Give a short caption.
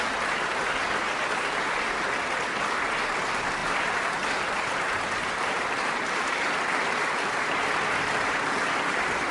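Concert audience applauding in a large hall, steady, dense clapping after the performance.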